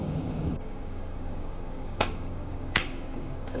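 Two sharp clicks of snooker balls, under a second apart, over a low steady hum.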